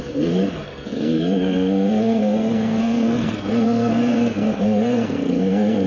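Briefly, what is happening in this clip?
KTM SX 125 motocross bike's single-cylinder two-stroke engine running and revving hard, its pitch climbing and dropping back again and again.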